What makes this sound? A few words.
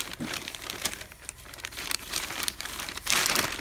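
plastic bag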